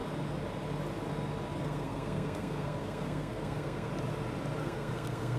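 Steady hum of a rolled ice cream machine's cold-plate refrigeration unit, with metal spatulas scraping the freezing mixture across the steel plate and a couple of light clicks of the spatula edge on the metal.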